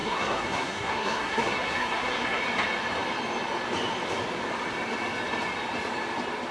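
VR double-deck passenger coaches rolling past close by, a steady rumble of wheels on rail with a high, steady squealing whine and a few light clicks over the rail joints.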